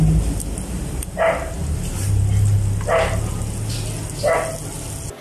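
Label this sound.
dog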